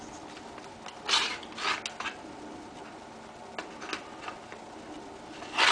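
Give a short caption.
Parts of a toy BB pistol clicking and clacking as it is handled and taken apart.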